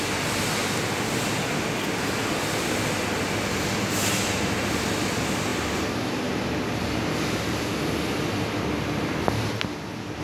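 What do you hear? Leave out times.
Steady industrial din of machinery in a wire acid-cleaning plant, with a constant low hum and a few brief hissing swells.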